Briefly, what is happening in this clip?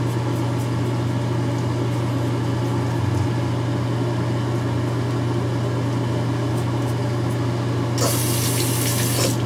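Battery-powered Gillette five-blade razor buzzing steadily from its vibration motor as it is drawn over stubble.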